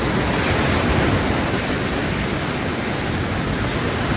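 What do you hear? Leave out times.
Small waves breaking and washing up on a sandy shore.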